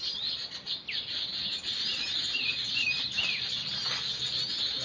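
Birds chirping and calling over a steady high insect buzz, with a couple of falling whistles and a quick run of short chirps about halfway through.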